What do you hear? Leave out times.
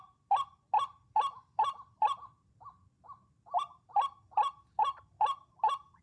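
White-breasted waterhen calls played back through a radio speaker as a lure.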